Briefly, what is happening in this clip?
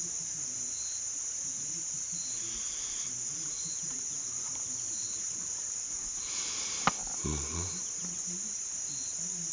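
Steady high-pitched drone of insects.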